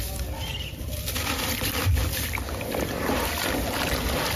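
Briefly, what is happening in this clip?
Wet sand-cement lumps crushed by hand into water.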